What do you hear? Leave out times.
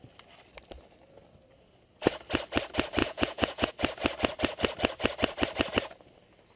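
Airsoft gun firing rapid sharp shots.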